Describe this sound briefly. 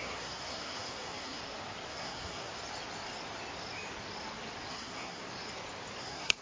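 Outdoor bush ambience.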